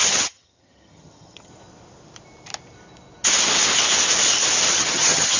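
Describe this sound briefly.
Compressed-air blow gun hissing in three long bursts over a stainless steel revolver, blowing stray glass bead blasting media out of it. After the last burst come a few light sharp clicks, as the revolver's action is worked to check for grit.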